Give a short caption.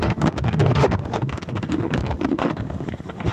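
Wind rushing and buffeting the microphone at the window of a moving passenger train, loud and uneven, with the train's running noise underneath.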